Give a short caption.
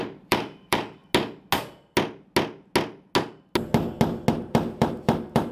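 Hammer driving nail staples through a cattle-panel gate's wire into a particle-board wall, to hang the gate so it still swivels.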